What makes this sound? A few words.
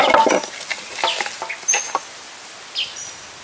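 mortar and pestle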